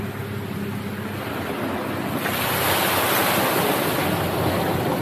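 A water-park tipping bucket dumps its load from the top of a play tower. From about two and a half seconds in there is a sudden loud rush of falling water crashing and splashing into the pool, easing off near the end.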